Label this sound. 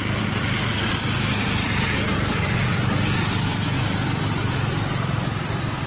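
motor vehicle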